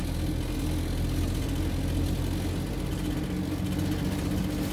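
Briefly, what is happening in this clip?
Dennis Dart single-deck bus engine heard from inside the bus while it drives.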